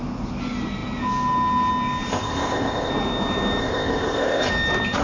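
Metro train's sliding passenger doors closing. A steady high warning tone sounds over the car's low hum for about four seconds, then the doors meet with a loud thud near the end.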